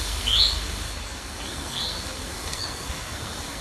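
A small bird calling faintly: a few short, high chirps, each rising quickly in pitch, spaced roughly a second apart, over a faint low background rumble.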